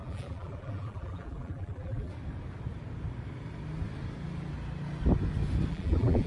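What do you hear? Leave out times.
Wind buffeting the microphone over a low, steady outdoor rumble.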